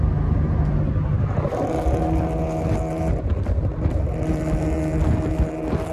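Car engine and road noise at highway cruising speed. A steady engine note comes in strongly about one and a half seconds in, drops away briefly, then returns and rises slightly in pitch near the end.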